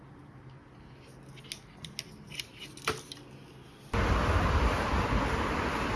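A few light clicks of a plastic anti-theft security tag being handled against a water bottle. About four seconds in, these cut suddenly to loud, steady outdoor street noise with a low rumble.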